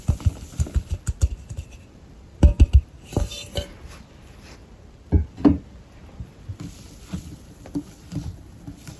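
A stainless bowl and a wire whisk knocking against a glass mixing bowl as sifted flour is emptied in and stirred into the batter. Quick light taps come first, then a few loud knocks about three seconds in, then softer scattered clinks.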